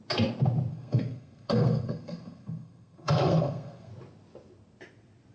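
A series of sharp knocks and clunks, each with a short ring, spaced irregularly about a second apart, the loudest about one and a half and three seconds in.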